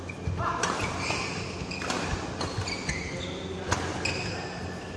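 Badminton rally: rackets strike the shuttlecock in sharp cracks about one to two seconds apart, and court shoes squeak briefly on the floor between the hits. A steady low hum runs underneath.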